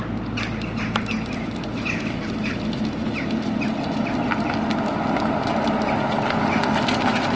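Birds calling with short, repeated calls through the first half. Over the last few seconds the Mercedes-Benz SL 500's V8 and its tyres grow louder as the car approaches.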